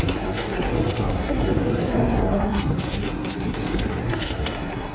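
Wind rushing over the microphone and road traffic noise while riding a bicycle along a highway, swelling about two seconds in, with scattered sharp clicks and rattles.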